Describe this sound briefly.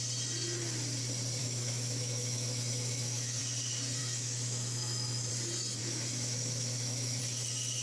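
Bandsaw running steadily and cutting a curve through a piece of wood, a constant motor hum under the hiss of the blade.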